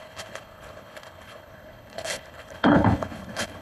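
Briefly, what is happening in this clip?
Cooked urad dal sizzling faintly in oil in a pot as ginger strips and garam masala are added.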